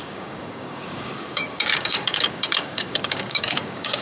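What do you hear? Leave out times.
Ratchet spanner clicking in short runs of strokes with pauses between, working a fuel pump mounting bolt on a Cummins NHRS diesel engine.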